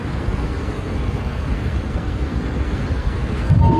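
Steady low rumble of street noise and idling vehicles. Near the end it gets louder and a vehicle's reversing beep starts.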